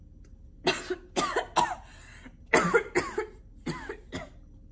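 A woman coughing into her hand: a fit of about six coughs in three short runs.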